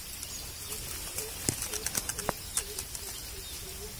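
An animal's faint low call, repeated about three times a second, over a steady low rumble. Two sharp clicks come near the middle.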